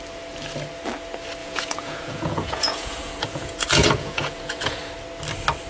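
Small clicks and scrapes of a hand tool working at glued-on components on a circuit board, with one sharp knock about three and a half seconds in.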